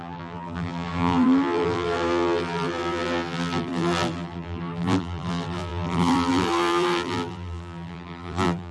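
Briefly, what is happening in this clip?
Monster truck engine revving hard in repeated runs, its pitch climbing as the throttle opens and dropping away as it lifts, with short lulls between runs.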